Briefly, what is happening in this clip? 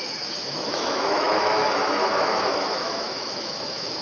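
Steady, high-pitched chorus of forest insects, an unbroken buzzing trill.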